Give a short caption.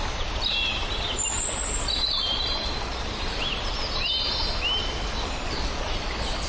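Songbirds calling in short, high-pitched chirping phrases in three bouts, over the steady rushing of a small stream.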